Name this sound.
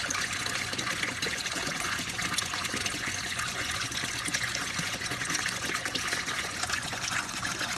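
pond water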